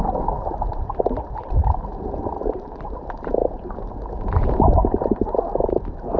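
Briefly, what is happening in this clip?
Muffled underwater sound picked up by a GoPro in its waterproof housing on the sea floor: a low rumbling and gurgling with scattered clicks and knocks.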